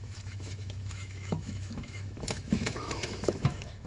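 Scattered small clicks, taps and scrapes of gloved hands working a choke cable into a two-stroke snowmobile carburetor, over a steady low hum.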